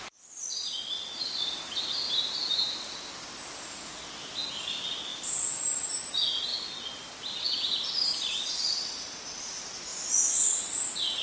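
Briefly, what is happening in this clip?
A steady rushing noise.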